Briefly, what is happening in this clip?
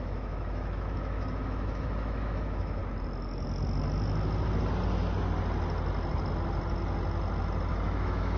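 Nuffield Universal tractor's four-cylinder petrol/TVO engine running steadily.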